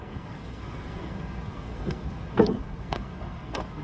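A few short knocks and clatters, the loudest about two and a half seconds in, as a takeout food container, a bag and a phone are set down on a wooden picnic table, over a steady low background rumble.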